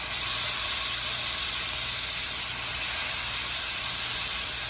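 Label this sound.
frying chicken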